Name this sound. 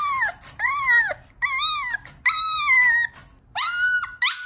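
puppy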